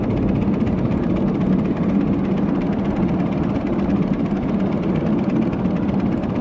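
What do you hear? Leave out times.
7.5-inch gauge ride-on miniature train running along the track: a steady rumble of the wheels on the rails and the locomotive working.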